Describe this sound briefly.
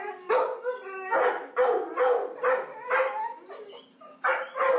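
Dog barking.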